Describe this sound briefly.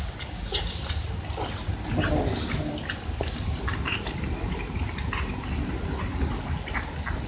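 Cats eating close together, chewing, with several short cat calls among them.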